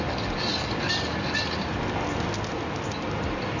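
Gas stove burner running on high heat under a wok with a ladle of oil heating in it: a steady rushing noise, with a few faint ticks.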